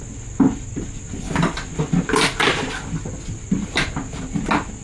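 A clear plastic jar being handled against a brick wall: about half a dozen separate knocks and clicks at irregular intervals, the sharpest a little over two seconds in.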